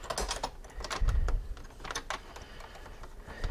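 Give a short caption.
Irregular small clicks and taps as a screwdriver and fingers work a metal bracket loose from the plastic chassis of an opened HP Compaq 6000 Pro all-in-one computer.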